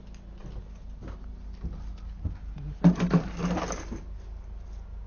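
Broad Street Line subway train running at speed, heard inside the car: a steady low rumble, with a loud burst of metallic clattering and rattling about two and a half seconds in that lasts about a second.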